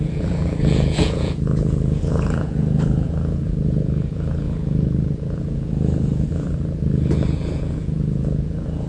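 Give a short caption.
Domestic cat purring steadily and close up, a low rumble that swells and eases in a regular rhythm.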